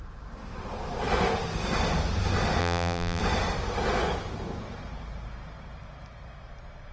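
Greater Anglia passenger train passing at speed: the rush of wheels on rail builds, is loudest for about three seconds with a regular clatter as each bogie goes by, then dies away.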